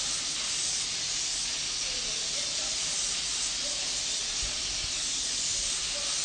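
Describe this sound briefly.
Class 390 Pendolino electric train standing at the platform, venting compressed air in a loud, steady hiss.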